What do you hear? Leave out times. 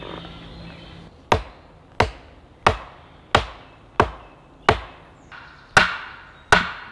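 An axe striking the top of an upright wooden stake over and over, driving it into the ground.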